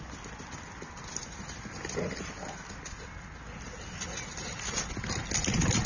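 Galgos (Spanish greyhounds) galloping on turf: a run of paw strikes on the grass that grows denser and loudest about five seconds in, as one dog passes close by.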